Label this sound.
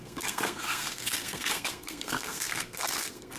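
card pack wrapper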